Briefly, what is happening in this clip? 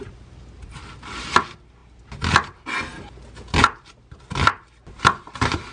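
Chef's knife dicing an onion on a wooden cutting board.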